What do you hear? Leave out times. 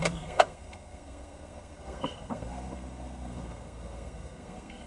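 Car engine idling, heard from inside the cabin as a steady low hum, with a few sharp clicks and knocks.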